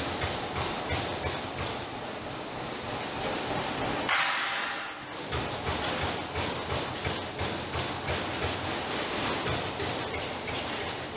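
Trumpf 200 Rotation CNC punch press punching sheet metal: a rapid, steady train of sharp punching strokes, with a brief hiss and pause about four seconds in.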